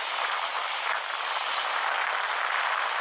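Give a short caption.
Hydraulics of a 1997 Special Trucks Inc Badger truck-mounted boom running as the boom is raised: a steady hiss with a faint whine and a few knocks.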